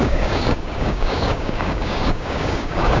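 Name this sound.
handling noise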